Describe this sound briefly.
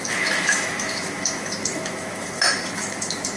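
Egg-battered cod kokotxas and sliced asparagus frying in a pan of oil.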